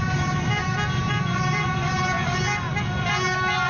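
A crowd of motorbikes and cars honking their horns over and over, many horns overlapping, over the low running of the engines: celebratory honking in a street parade.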